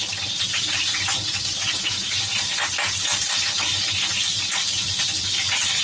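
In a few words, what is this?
frying food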